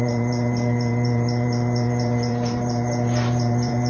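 A steady electrical hum with a stack of overtones, unchanging throughout, with a faint brief scrape about three and a half seconds in.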